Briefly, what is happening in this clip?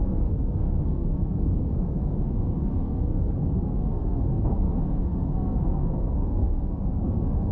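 Cabin noise of a Porsche Taycan Turbo GT at about 240 km/h under full acceleration: steady, loud wind and tyre noise.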